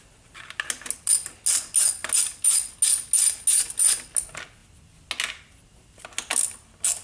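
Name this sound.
ratchet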